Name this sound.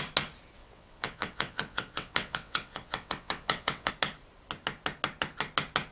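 hammer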